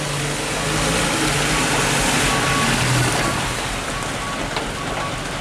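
Diesel engine of a light dump truck working through deep mud, growing louder in the middle and then easing off, over the churn of tyres in wet mud. A reversing beeper beeps intermittently.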